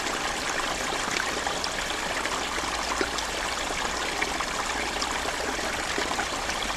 Narkūnai, Lithuania, winter sreamlet
streamlet at the sacred mound